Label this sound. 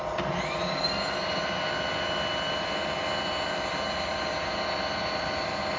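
milling machine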